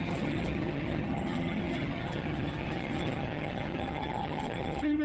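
Engine and road noise heard from inside a moving bus, then the horn sounds one loud steady tone about five seconds in.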